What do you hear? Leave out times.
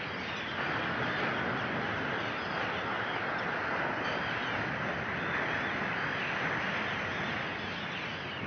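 A colony of common and Arctic terns calling: a steady din of many overlapping calls.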